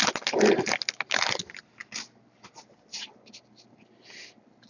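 Foil trading-card pack wrapper crinkling and tearing as it is peeled open for about a second and a half, then only faint rustles and ticks as the cards are handled.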